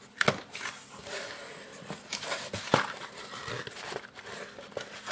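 Cardboard mailer box being opened by hand: the lid and flaps scraping and rustling, with a few sharp clicks and taps.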